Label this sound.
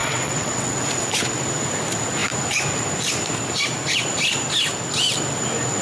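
animal call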